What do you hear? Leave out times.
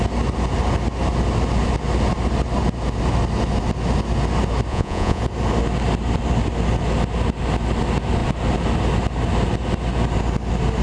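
Cessna 172 Skyhawk's piston engine and propeller running steadily in flight, heard from inside the cabin as a constant drone.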